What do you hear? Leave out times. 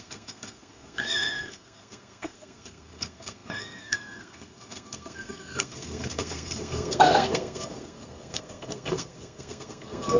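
Kittens mewing.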